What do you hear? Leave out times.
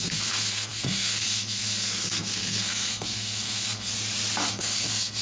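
Household electric iron sliding back and forth over silicone release paper on a rice-paper painting: the soleplate gives a dry rubbing scrape on the paper, with the paper rustling and a few sharper knocks. The ironing heat-sets the dry-mount adhesive film to the silk scroll backing.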